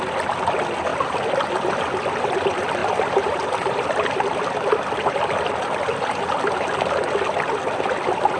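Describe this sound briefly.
River water flowing: a steady, even rush of moving water with no breaks or changes.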